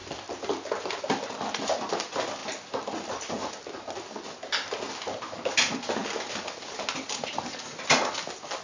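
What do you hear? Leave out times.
Weimaraner puppies scampering about on a hard floor: a steady, irregular patter of many small claws and paws clicking, with scuffling as they jostle one another and a few louder knocks.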